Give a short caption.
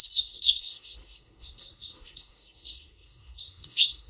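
Saffron finches, a female calling and a male singing.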